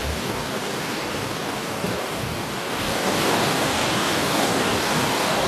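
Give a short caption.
Floodwater rushing through and over a concrete low-flow creek crossing, a steady churning rush of a creek in flood.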